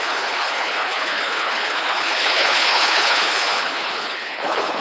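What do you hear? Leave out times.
Surf breaking and washing up a sandy beach.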